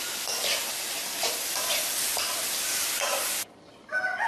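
Shrimp sizzling in oil in a metal wok, with repeated scrapes of a spatula as they are stirred. The sizzle cuts off suddenly about three and a half seconds in, and near the end a rooster starts crowing.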